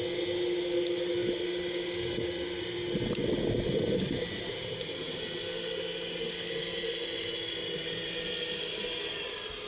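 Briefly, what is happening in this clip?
Underwater sound picked up by a diver's camera: a steady hiss with a faint hum.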